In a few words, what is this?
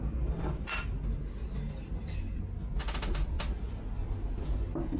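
tin can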